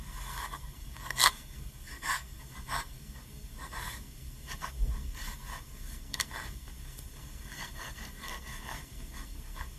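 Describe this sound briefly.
Steel dip-pen nib scratching across paper in many short, irregular strokes, over a faint low hum.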